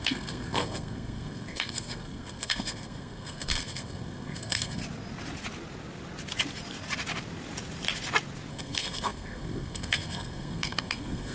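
Kitchen knife slicing star fruit on a plastic cutting board. The blade strikes the board in sharp, irregular clicks about once a second, some in quick pairs.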